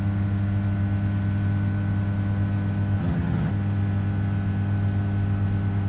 hum of electrical substation, Severodvinsk, Russia - hum of electrical substation
Hum of electrical substation.
Recorded on Zoom H4n.
Гул электроподстанции.
Arkhangelsk Oblast, Russia